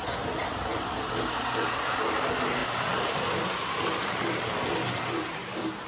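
O-scale three-rail model train running on the layout: a steady rumble of the wheels on the track and the locomotive's motor.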